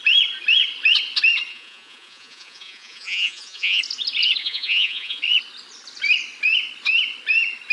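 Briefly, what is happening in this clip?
Bald eagle calling.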